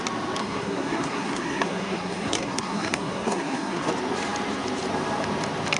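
Steady mechanical hum filling a large room, with faint tones running through it and a scattered series of light clicks and ticks, the sharpest about three and a half and five and a half seconds in.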